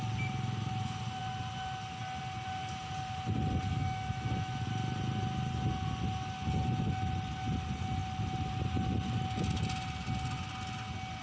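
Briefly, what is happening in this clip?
Motorcycle engines idling and revving in a queue at a closed railway level crossing, over a steady high tone from the crossing's warning alarm.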